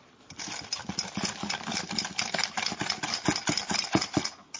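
Wire balloon whisk beating a lumpy flour-and-egg batter in a stainless steel bowl, its tines clicking and scraping rapidly against the metal sides as the lumps are worked out. It starts about half a second in and pauses briefly near the end.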